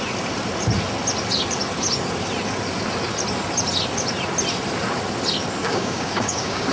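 Small birds chirping: short, high calls that fall in pitch, scattered throughout, over a steady outdoor hiss.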